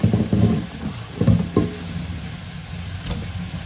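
Hot water poured from a pot through its strainer lid into a stainless steel sink, splashing over a colander as cooked broccoli is drained. Two sharp knocks come about one and a half seconds in.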